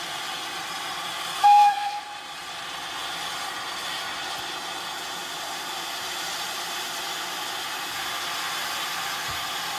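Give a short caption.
GWR Saint class 4-6-0 No. 2999 'Lady of Legend' letting off a loud, steady hiss of steam from its open cylinder drain cocks.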